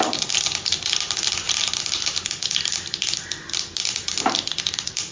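Mustard seeds spluttering in hot oil with urad dal, a fast, dense crackle of sharp pops: the seeds bursting as the tempering (thalippu) for sambar heats.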